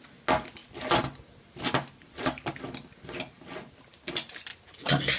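Toy die-cast monster truck being handled and set down on a wooden tabletop: a series of light, irregular knocks and clacks, about one every half second to a second.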